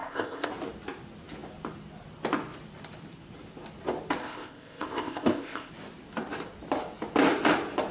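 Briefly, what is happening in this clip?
Plastic casing of an HP F2410 all-in-one printer being handled during disassembly: irregular clicks, knocks and rattles as it is lifted, turned and worked at by hand.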